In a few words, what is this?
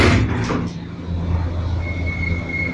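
cable car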